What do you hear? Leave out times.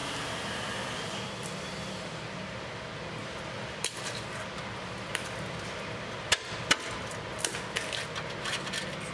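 Packed rust scale inside the frame rail of a 2007 Toyota FJ Cruiser being broken up and pulled out by hand.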